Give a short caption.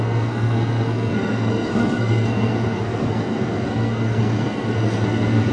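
JR East E231-series electric train running past close by along the platform, growing louder as it nears.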